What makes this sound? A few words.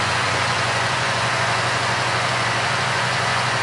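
motorcycle engine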